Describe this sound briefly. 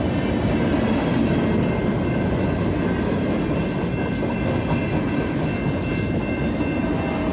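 Freight locomotive air horn sounding for a grade crossing.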